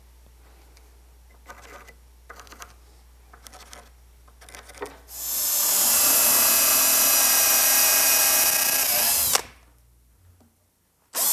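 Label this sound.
cordless drill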